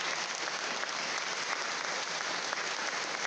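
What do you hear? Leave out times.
Concert audience applauding: dense, steady clapping from a full hall that starts suddenly as the orchestra's final note dies away.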